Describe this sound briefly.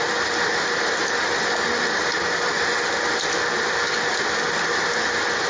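Seafood-boil broth boiling in a stockpot on a gas stove: a steady bubbling hiss with scattered small pops and clicks, over a faint steady hum.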